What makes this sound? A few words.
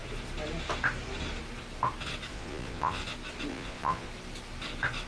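clock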